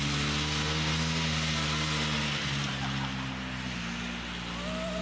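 Snowmobile engine running steadily while towing a banana boat, its pitch dipping slightly about halfway through. A high wavering tone comes in near the end.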